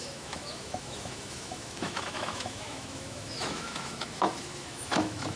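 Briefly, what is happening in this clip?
Knocks and scrapes of a grey resin-wicker armchair being taken hold of, moved and set down on a hard dirt yard.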